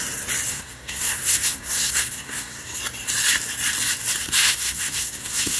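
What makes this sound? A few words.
trading cards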